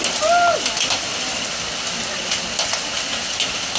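Heavy rain falling on a corrugated metal roof: a steady hiss broken by sharp, irregular taps of large drops striking the sheeting. A single short tonal call sounds about half a second in.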